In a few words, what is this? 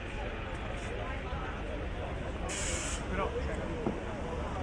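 bus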